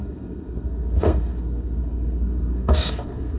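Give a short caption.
Chef's knife chopping green onions on a plastic cutting board.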